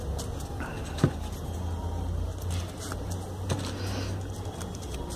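Small folded paper units for a 3D origami model rustling and ticking as they are picked from a pile and pushed into the rows of the model, with a sharper click about a second in.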